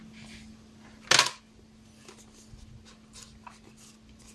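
Hands handling cardboard phone boxes: soft rustles and light taps, with one louder knock about one and a half seconds in, over a faint steady hum.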